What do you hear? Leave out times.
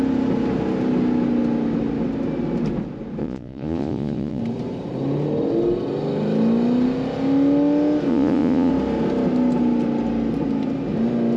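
Chevrolet Corvette C5's 5.7-litre V8 through a Corsa exhaust, out on a drive. The engine note climbs sharply under acceleration several times, dropping back after each pull, and holds steady at cruising speed in between.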